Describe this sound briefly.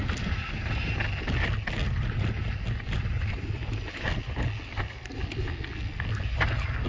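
Mountain bike ridden over a rough natural trail, with tyres crunching and the bike rattling in frequent short clicks and knocks, under a heavy steady rumble of wind on the action-camera microphone.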